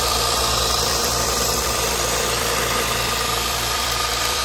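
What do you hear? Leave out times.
1x30 benchtop belt sander switched on through its new rocker switch after a few light clicks.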